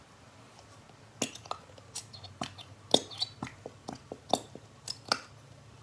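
A small plastic squeeze bottle of white school glue being squeezed out: a dozen or so irregular sharp pops, some with a short squeak, as glue and air spurt from the nozzle.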